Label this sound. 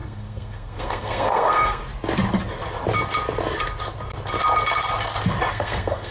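weight plates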